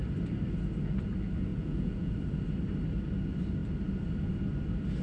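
Boeing 737-700's CFM56-7B turbofan engines at idle, heard inside the cabin as a steady low rumble with a faint constant whine above it.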